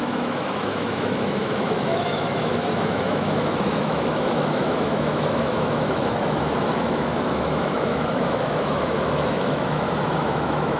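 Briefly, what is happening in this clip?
V/Line VLocity diesel multiple unit moving through the platform, its underfloor diesel engines running under load.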